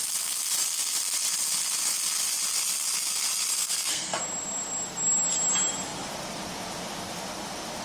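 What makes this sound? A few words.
welding arc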